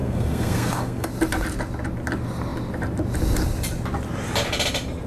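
Handling sounds from taking Torx screws out of a computer's plastic case: short scrapes and small clicks of the screwdriver and hands, over a steady low hum.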